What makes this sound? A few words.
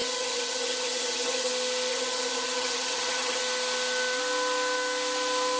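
CNC router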